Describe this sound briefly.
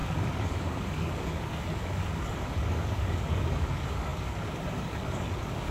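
Creek water running steadily over rocks.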